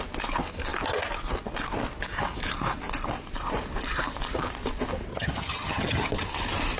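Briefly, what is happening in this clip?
Close-miked crunching and chewing of frozen coloured crushed ice, a dense run of crackles and crunches throughout.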